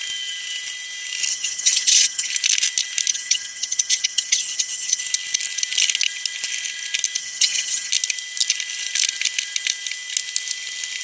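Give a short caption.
Many quick, sharp metallic clicks, clinks and rattles of hex keys, screws and aluminium rails as a 3018 Pro desktop CNC router frame is taken apart by hand. The sound is thin and tinny with nothing low in it, over a faint high steady whine.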